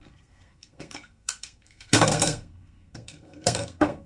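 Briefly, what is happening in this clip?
Hard plastic toy pieces clicking and knocking together as they are handled.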